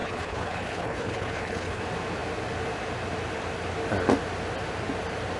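Room air conditioner running steadily: an even hiss over a low hum. There is one short knock about three-quarters of the way through.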